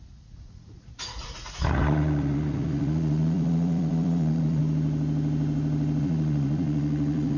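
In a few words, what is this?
car engine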